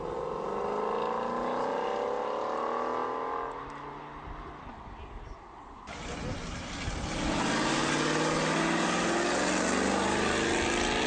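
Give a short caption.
Muscle cars accelerating hard away from a car meet, the engine note climbing with revs.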